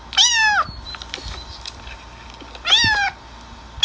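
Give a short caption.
A cat meowing over and over.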